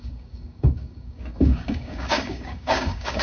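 Scattered light knocks and rustles of plastic cups, a seedling tray and potting soil being handled while seedlings are transplanted.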